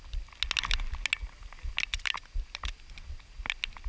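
Raindrops tapping on the camera in irregular, sharp clicks, over a low rumble of wind on the microphone.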